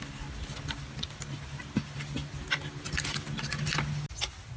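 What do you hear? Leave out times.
Scattered knocks, taps and scrapes of bamboo poles being handled and cut by hand.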